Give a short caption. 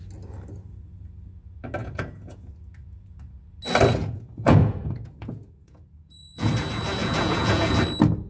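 Hand tools knocking and clicking against metal as a bolt is fitted and tightened to mount brake bias valve hardware, in irregular clusters of sharp knocks.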